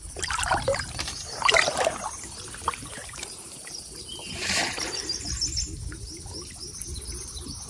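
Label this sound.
bird, water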